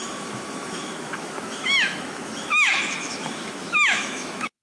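Recording of a lost elk calf calling: three loud, short, high calls, each falling in pitch, about two, three and four seconds in, over a steady hiss. A faint thin whistle sounds far off in the background during the first second or so.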